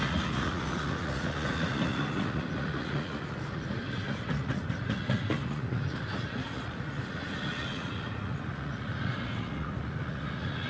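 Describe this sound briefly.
CSX double-stack intermodal freight train rolling past at close range: a steady rumble of steel wheels on rail with rhythmic clicking over the rail joints.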